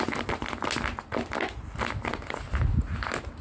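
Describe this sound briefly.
Tape-covered paper squishies crinkling and crackling as fingers squeeze and press them, in a stream of irregular crackles.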